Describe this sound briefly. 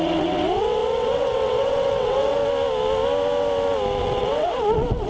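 Brushless motors and propellers of an FPV racing quadcopter (Novak Breeze motors on a Voodoo 210 frame) whining as it flies.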